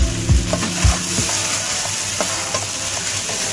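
Schezwan veg fried rice sizzling in a hot wok while a wooden spatula stirs and turns it, with a few short knocks and scrapes of the spatula against the pan in the first half.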